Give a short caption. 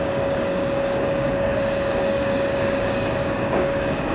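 485-series 'Hana' electric train pulling slowly out of the station, its running noise building gradually, with a steady mid-pitched hum throughout.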